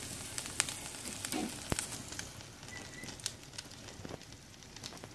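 Pork and onion frying in lard in an open clay cazuela over a wood fire: a quiet, steady sizzle with scattered sharp crackles.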